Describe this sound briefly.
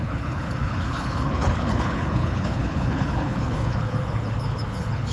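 Steady, uneven low rumble of wind on the microphone in an open pasture.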